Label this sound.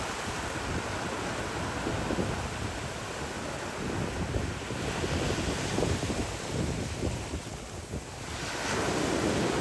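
ocean waves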